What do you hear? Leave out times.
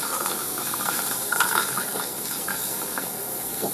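A carbonated drink poured from an aluminium can into a glass tumbler: a steady stream of liquid splashing and fizzing as the glass fills.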